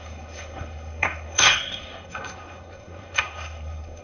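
Crockery and a spoon clinking while seasoning is added to a dish: one sharp, ringing clink about one and a half seconds in, with a few softer taps around it, over a faint steady hum.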